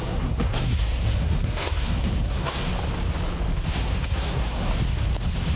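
Wind buffeting the microphone as a loud, uneven low rumble, with brief rustles and snaps of leafy weeds being cut and pulled.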